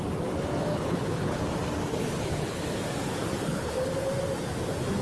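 Steady rushing and splashing of water around a ride boat in a shallow lagoon, with a fountain jet spraying close beside it.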